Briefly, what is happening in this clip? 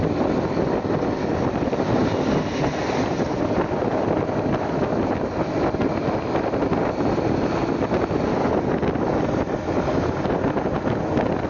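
Wind buffeting the microphone over a motorcycle engine running steadily while riding.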